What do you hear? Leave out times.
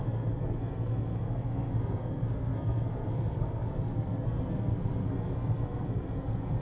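Steady road and engine noise heard from inside a car's cabin while it cruises along a highway, with a constant low hum.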